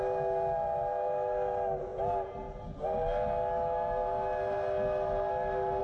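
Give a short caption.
Narrow-gauge steam locomotive No. 18 moving slowly, hissing steam with a few irregular exhaust puffs.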